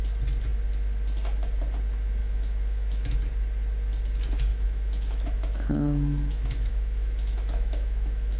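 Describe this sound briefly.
Computer keyboard and mouse clicking: scattered, irregular taps as keyframes are duplicated one by one, over a steady low hum.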